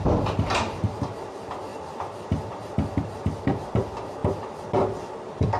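Hands kneading and pressing a ball of roti dough on a board: soft rubbing with irregular light knocks, the loudest about four and a half seconds in.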